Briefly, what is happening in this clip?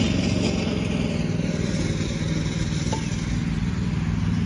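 A motor vehicle's engine running with a steady, low, even hum, coming just after a loud pass.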